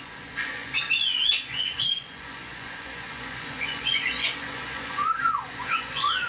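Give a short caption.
Galahs (rose-breasted cockatoos) calling: bursts of harsh screeches mixed with a run of short, arching whistled notes, repeated in groups.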